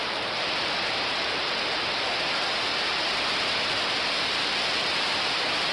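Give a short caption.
Theme-park flood effect: a huge torrent of water pouring and splashing alongside the tram, heard as a loud, steady rush.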